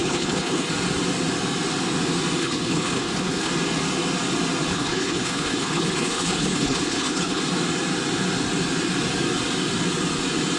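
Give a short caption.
BR Standard Class 5 4-6-0 steam locomotive 73156 running along the line, heard from the front of the engine: a loud, steady, even running noise with no distinct beats or changes.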